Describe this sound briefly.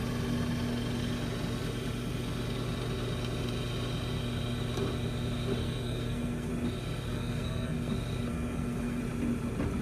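Chuck key clicking and knocking in the chuck of a Craftsman benchtop drill press as the drill bit is tightened.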